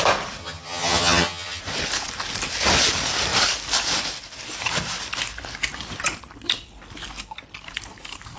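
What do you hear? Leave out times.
Close-miked eating of barbecued chicken: biting, chewing and tearing the meat by hand.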